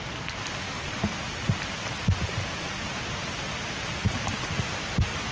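A steady, even hiss of outdoor background noise with a few scattered light ticks, starting abruptly right at the beginning.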